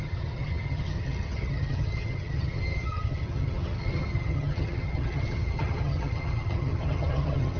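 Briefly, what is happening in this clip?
Slow manifest freight train's cars rolling past: a steady low rumble that grows slightly louder.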